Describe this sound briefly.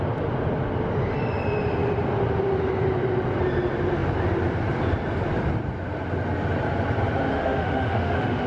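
JR East E217 series electric commuter train pulling into an underground platform.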